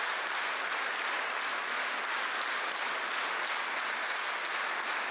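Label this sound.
applause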